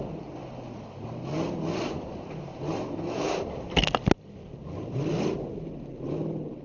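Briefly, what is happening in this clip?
Supercharged Toyota 2UZ-FE V8 with long-tube headers, revving up and down repeatedly while the truck drives through mud.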